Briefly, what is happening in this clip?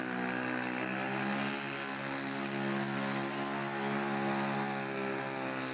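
Super stock garden pulling tractors' engines running at high revs under load while pulling the sled, the pitch sagging and climbing again several times.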